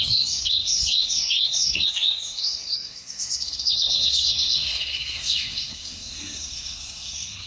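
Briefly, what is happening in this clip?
A songbird singing phrases of quick, evenly spaced downward-slurred chirps.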